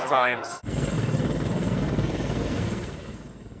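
Steady engine and rotor noise from an aircraft filming from the air, with a low rumble and a thin high whine, fading away over the last second. A man's voice finishes the first second before the sound cuts in.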